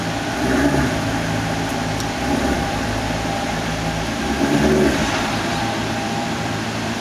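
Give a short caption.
Maserati GranTurismo S's 4.7-litre V8 idling at a standstill, its note shifting now and then with small swells in loudness.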